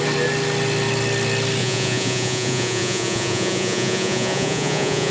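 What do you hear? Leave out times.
Rayco RG74T-R stump grinder running hard, its diesel engine and spinning cutter wheel grinding a stump into chips.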